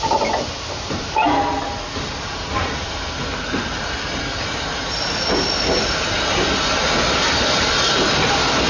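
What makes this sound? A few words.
steam locomotive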